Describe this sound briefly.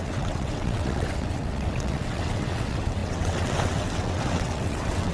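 Steady low rumble of a large Unity Line ro-pax ferry's engines as it passes close by, under wind buffeting the microphone.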